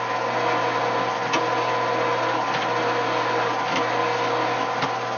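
Drill press running with a steady hum while its bit drills through a drill jig into a part held in a vise, with a few faint ticks.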